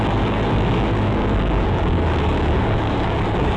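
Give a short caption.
Single-engine propeller plane's engine and propeller running loud and steady, heard from inside the cabin on landing approach and touchdown, with a dense rush of wind and propeller noise.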